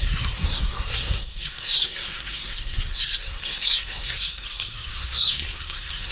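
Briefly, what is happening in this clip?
Water from a hose trickling and splashing into a metal pot of cut cauliflower, red cabbage and carrots as hands turn and rinse the vegetables.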